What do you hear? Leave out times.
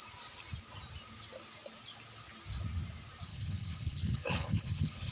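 Steady high-pitched insect drone.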